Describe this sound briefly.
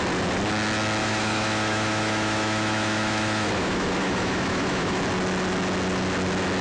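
Electric motor and propeller of a Super Cub LP RC plane, heard from its onboard camera in flight: a loud, steady motor hum with rushing air noise.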